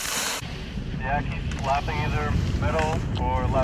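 Ski edges scraping and spraying snow as a slalom skier carves a turn close by, cut off abruptly within the first second. Then wind rumbles on the microphone and a distant voice calls out in drawn-out tones.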